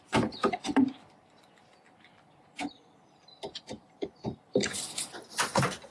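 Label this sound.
crow footsteps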